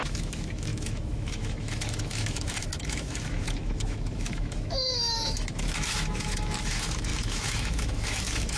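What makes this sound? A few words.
car interior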